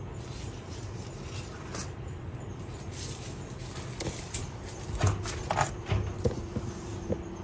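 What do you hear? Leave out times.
Handling noise from a hand-held camera being moved.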